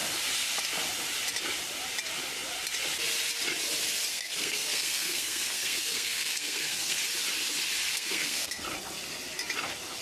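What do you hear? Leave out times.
Potato chunks sizzling as they fry in hot oil in a large metal kadai, with a spatula stirring and scraping against the pan.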